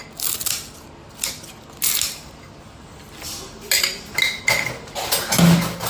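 A spoon sprinkling crushed peanuts over noodle bowls in clear plastic takeaway tubs: a string of short clicks and rattles from the spoon and the plastic, with a louder knock about five and a half seconds in.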